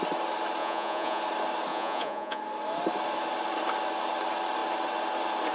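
A steady hum of several held tones under a hiss, with a few light clicks and taps of plastic building bricks being handled, the sharpest about three seconds in.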